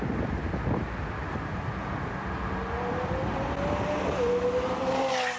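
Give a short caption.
A sports-car engine running loud and close.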